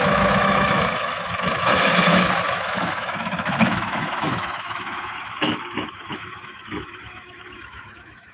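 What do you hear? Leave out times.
Farm tractor's diesel engine working under load as its front blade pushes soil, the engine note wavering up and down. It grows louder as the tractor comes close.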